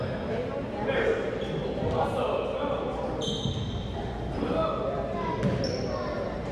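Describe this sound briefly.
Basketball shoes squeaking on a hardwood gym floor and a basketball bouncing during a youth game, with voices echoing in the large hall.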